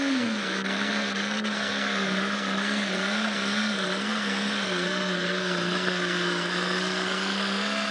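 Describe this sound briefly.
Pro Stock pulling tractor's turbocharged diesel engine at full throttle, dragging the weight sled.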